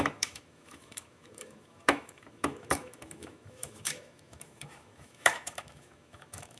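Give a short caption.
Hand screwdriver taking screws out of an incubator's plastic base: irregular sharp clicks and taps as the bit seats, turns and knocks against the plastic.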